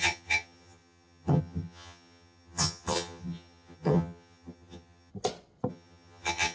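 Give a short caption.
A metal spoon tapping and scraping against a plastic chopper bowl and jar while peanut butter is spooned in, making an irregular series of sharp taps and knocks.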